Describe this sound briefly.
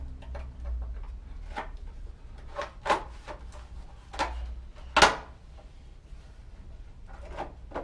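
Scattered metallic clicks and knocks of tools and parts being handled at a bicycle's rear wheel as it is fitted back into the frame.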